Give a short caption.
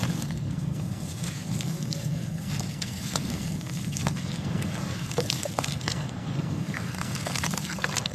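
Hands squeezing and crumbling soaked sand-cement lumps in a tub of muddy water: wet sloshing and dripping, with many short splashes as handfuls of wet grit and pieces fall back into the water.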